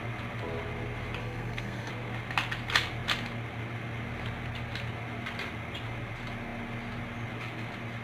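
A foil sachet of powdered milk crinkling in the hands as it is emptied into a bowl of flour, giving a few sharp clicks about three seconds in, over a low steady hum.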